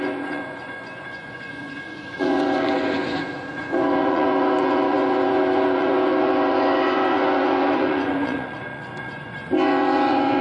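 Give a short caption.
Diesel freight locomotive's air horn sounding a chord of several notes.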